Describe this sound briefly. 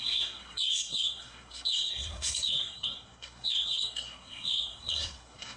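Pet budgerigars chirping and chattering: a steady stream of short, high chirps with occasional squawks.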